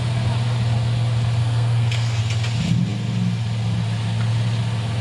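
Loaded truck's engine running steadily under load as the truck crawls up a steep, muddy dirt slope. A brief hiss cuts in about two seconds in and lasts under a second, and the engine note shifts slightly just after.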